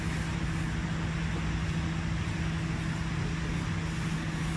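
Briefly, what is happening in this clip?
Steady low mechanical hum holding one pitch, over a constant background of noise like passing traffic.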